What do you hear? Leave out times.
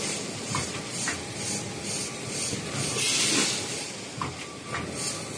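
Automatic quad-seal vertical form-fill-seal packaging machine running.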